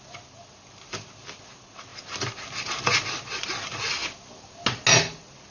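Kitchen knife sawing through a crisp grilled sandwich on a plastic cutting board, a rough crunching scrape for about two seconds, then one sharp knock about four and a half seconds in.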